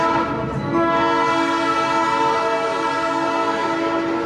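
Diesel locomotive air horn on an EMD SW8 switcher, sounding several notes together: a short blast, then a long held blast from about a second in.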